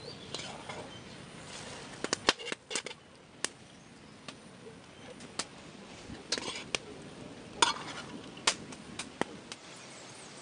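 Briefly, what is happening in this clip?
Kitchen utensils clinking and tapping against cookware: about fifteen sharp knocks at irregular intervals, a few of them ringing briefly.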